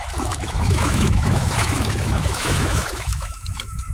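Shallow river water splashing and rushing close by for about three seconds, then dropping to a quieter trickle near the end.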